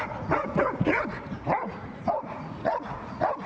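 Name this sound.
dog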